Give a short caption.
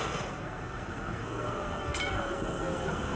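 Melbourne street tram passing close by, running along its rails with a steady rumble and a constant whine.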